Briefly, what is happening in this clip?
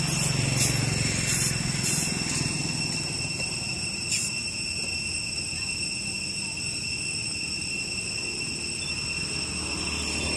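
Outdoor ambience of a steady high-pitched insect drone.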